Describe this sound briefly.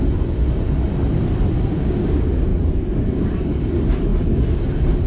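Vintage wooden-bodied ATM tram running along the street, heard from inside the passenger car: a steady low rumble of wheels on rails and the running gear, with a few faint clicks.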